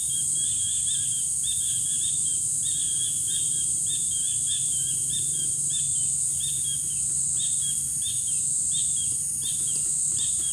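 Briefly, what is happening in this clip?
Steady high-pitched chorus of insects.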